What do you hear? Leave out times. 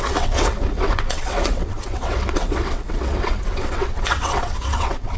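Freezer frost being bitten and chewed close to a clip-on microphone: loud crunching and crackling without a break, with scraping as handfuls of frost are taken from the bowl.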